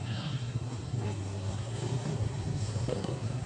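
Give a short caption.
A steady low mechanical drone with light scattered clicks and metal taps as the engine is worked by hand.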